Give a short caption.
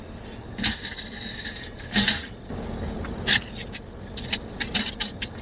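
Scattered short scrapes and clinks of metal cooking utensils during roti-making.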